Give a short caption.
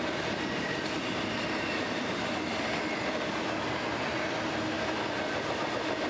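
Double-stack intermodal container train's well cars rolling past: a steady rumble and clatter of steel wheels on rail, with a steady low tone running through it.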